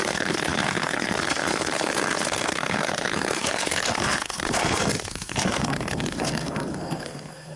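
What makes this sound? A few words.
lake ice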